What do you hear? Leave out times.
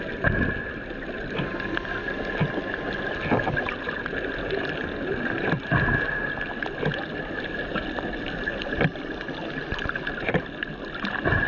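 Underwater sound picked up by a submerged camera on a coral reef: a steady hiss and crackle with a constant high whine, and several dull thumps of water against the housing.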